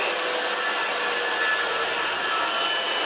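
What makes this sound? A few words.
circular saw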